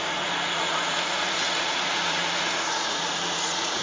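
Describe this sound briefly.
Steady cockpit noise of a Bombardier Global 6000 rolling slowly on the ground after landing: the engines at idle and the cockpit air running, with a low hum.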